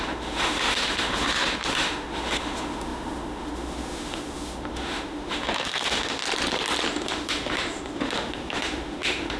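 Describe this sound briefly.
Clear plastic piping bag crinkling and rustling as it is handled, fitted with a metal tip, filled with cookie dough and twisted shut. The crinkling comes in irregular bursts with short quiet gaps between.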